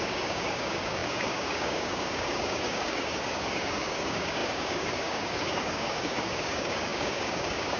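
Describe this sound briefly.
River water flowing steadily, an even rush of water that does not change.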